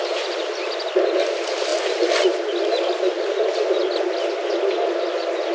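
Outdoor ambience: a steady dull hiss with small birds chirping briefly and repeatedly in the background, and one short click about two seconds in.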